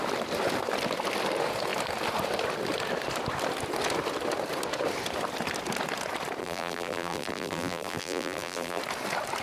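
Water pattering off a keepnet full of small bream just lifted from the river, with the fish flapping and slapping in the mesh as many quick irregular clicks.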